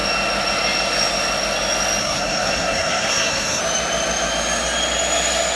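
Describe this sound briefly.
Union Pacific diesel locomotive moving slowly past with a train of covered hoppers.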